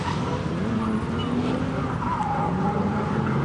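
Drift car engine revving up and down as the car slides around the track, over a steady hiss of tyre noise.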